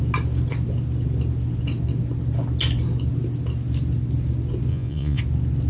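A person chewing food quietly with the mouth closed, with small clicks of a knife and fork cutting against the dish, the sharpest about halfway through, over a steady low hum.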